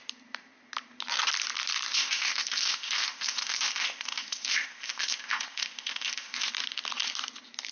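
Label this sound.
plastic wrapper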